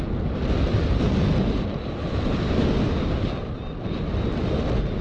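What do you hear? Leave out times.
Wind rushing over the microphone of a hang glider's onboard camera in gliding flight.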